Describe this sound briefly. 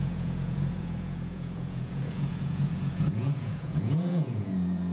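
Motorcycle engine running steadily.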